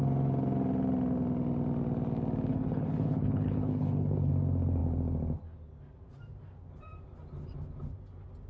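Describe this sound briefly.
Western Star truck's diesel engine heard from inside the cab, pulling under load.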